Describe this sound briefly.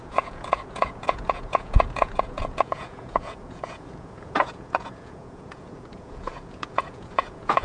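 A knife cutting garlic and mushrooms on a wooden cutting board.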